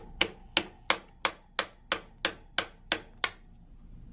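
Hammer striking a Brompton folding bike's frame hinge to drive out its worn hinge pin: eleven sharp, even blows, about three a second, stopping near the end.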